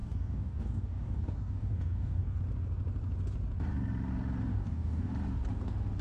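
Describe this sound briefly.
ATV engine running as the quad rides along, its pitch rising and falling with the throttle.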